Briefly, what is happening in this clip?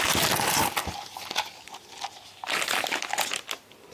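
Crinkling of plastic snack bags and candy wrappers being handled.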